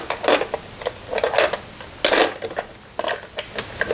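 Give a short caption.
Small plastic shape blocks clattering as they are dropped into and knocked against a plastic shape-sorter bucket: irregular sharp clicks and knocks, several in quick clusters.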